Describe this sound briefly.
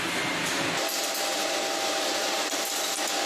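Steady running noise of packaging-line machinery, with no distinct strokes or rhythm.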